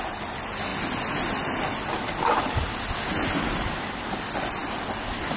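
Breeze buffeting the microphone over small, choppy lake waves lapping, a steady rushing noise. A brief, sharper sound stands out about two and a half seconds in.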